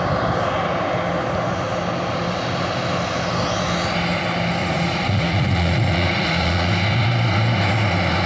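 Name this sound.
jet airliner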